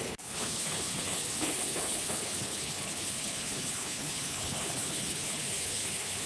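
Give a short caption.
A CNC vertical band-saw log-resawing machine and workshop machinery running, a steady noise with a strong high hiss.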